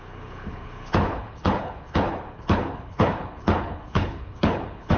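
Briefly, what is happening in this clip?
Hammer driving a steel roll pin into a Dana 44 differential carrier to lock the spider-gear cross pin, metal on metal with a ringing note.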